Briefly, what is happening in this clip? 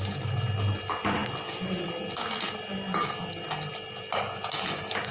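Crab curry simmering in a clay pot on a gas burner, a steady bubbling hiss.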